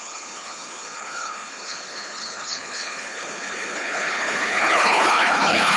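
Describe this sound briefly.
A vehicle passing.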